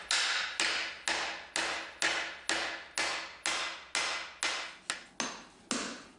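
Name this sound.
anvil hammering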